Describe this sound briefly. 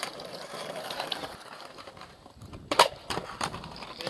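Skateboard wheels rolling over paving-stone tiles, broken by several sharp wooden clacks of the board: tail pops and landings of flatground tricks.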